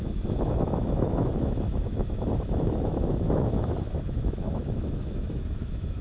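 Wind buffeting the action camera's microphone on open water, a steady low rumble with gusty surges.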